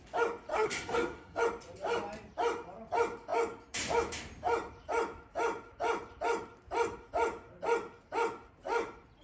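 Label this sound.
dog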